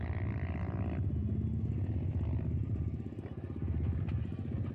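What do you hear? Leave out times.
Off-road engines of dune-bashing 4x4s and quad bikes running and revving together, their pitch rising and falling, over a heavy low rumble.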